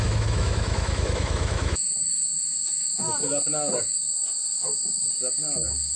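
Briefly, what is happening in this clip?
A boat motor runs with an even low throb.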